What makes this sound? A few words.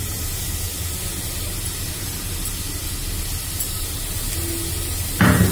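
frying food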